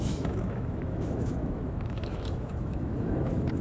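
Steady low outdoor rumble, with a few faint scrapes or clicks about a second in and again near the end.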